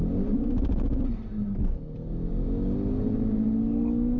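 Turbocharged 1.8T four-cylinder with a GT28 turbo in a Seat Arosa, heard from inside the cabin under hard acceleration. The engine revs climb, dip briefly at a gear change about one and a half seconds in, then climb again more slowly in the next gear.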